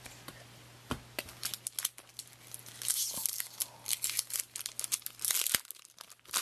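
Foil wrapper of a 2002 Bowman baseball card pack crinkling and tearing as it is ripped open, in dense crackly rustles. A couple of light knocks come about half a second in.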